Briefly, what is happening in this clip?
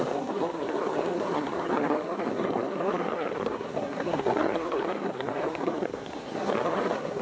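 A rocky mountain river rushing steadily over stones.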